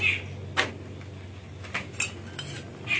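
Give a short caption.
Egg being beaten with a metal utensil in a steel bowl.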